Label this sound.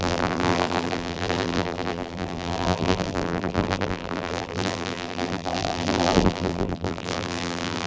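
wind noise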